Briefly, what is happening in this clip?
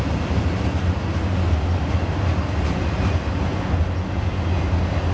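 Norfolk Southern mixed freight train rolling past.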